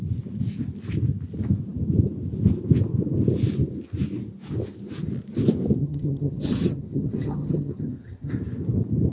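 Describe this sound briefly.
Irregular low rumbling bursts and thumps of wind and handling noise on a handheld camera's microphone while walking.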